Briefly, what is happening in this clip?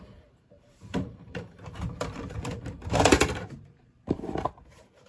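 Handling noise near the TV and tape player.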